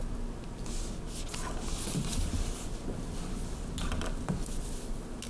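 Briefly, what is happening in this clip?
Pen and paper handled on a wooden table: a few brief, soft scratches and rustles.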